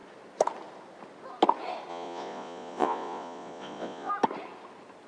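Tennis rally: a racket striking the ball five times, about every second and a half, with a short grunt-like cry from a player on a couple of the strokes and a few fainter ticks between the hits.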